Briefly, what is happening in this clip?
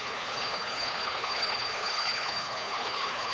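Eureka Flash corded stick vacuum running with its motorized brush-roll floor nozzle on a carpet floor mat, picking up sand and grit.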